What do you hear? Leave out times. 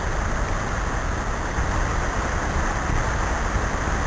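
Steady rush of shallow creek water flowing over rocks and around a gold pan held in the stream.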